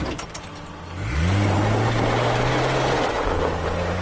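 Jeep CJ-7's engine revving up hard, then holding at high revs while its tyres spin and spray loose dirt as it climbs over rocks. A few sharp knocks come near the start, and the revs dip briefly and rise again a little past three seconds in.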